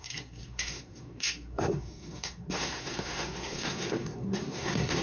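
Plastic bubble wrap being folded and handled, crinkling and rustling with sharp crackles in the first half and a steadier rustle later on.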